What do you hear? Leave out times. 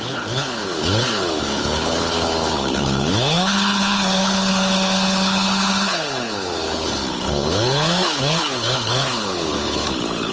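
Stihl two-stroke chainsaw cutting the back cut into a white oak trunk behind the felling notch. It runs steady at idle.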